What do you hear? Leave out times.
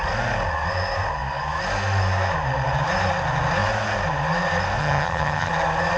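Quadcopter drone's electric motors and propellers buzzing continuously over a steady hiss, the pitch wavering up and down as the motor speeds change.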